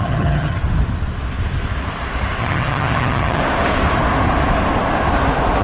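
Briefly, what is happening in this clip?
Wind rushing over the microphone of a cyclist's action camera while riding, a steady low rumble, with the sound of road traffic close by.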